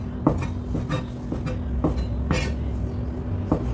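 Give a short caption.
A large kitchen knife chopping raw chicken fillet on an end-grain wooden cutting board: irregularly spaced sharp knocks of the blade against the wood.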